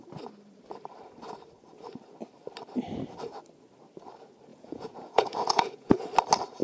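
Footsteps scuffing on a dusty trail and then stepping down stone stairs, with louder, sharper steps coming two or three a second from about halfway through.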